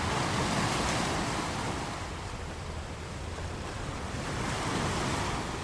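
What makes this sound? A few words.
ocean waves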